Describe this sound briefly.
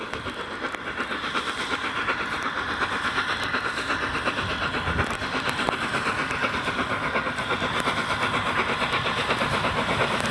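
A train running past on the rails.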